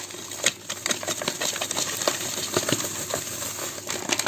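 Flour being handled in a mixing bowl: a steady run of small dry ticks and crackles.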